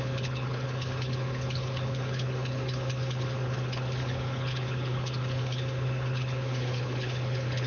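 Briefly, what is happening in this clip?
A machine's engine running steadily at one constant speed, a deep drone with no change in pitch.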